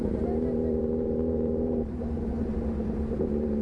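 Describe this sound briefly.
Sport motorcycle engine running while riding, with a low wind and road rumble underneath.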